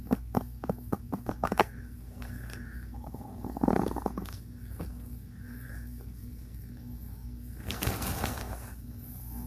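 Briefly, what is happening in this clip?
Brush bristles scratched and tapped close to the microphone: irregular scratchy strokes and clicks with a few longer swishes, over a steady low hum.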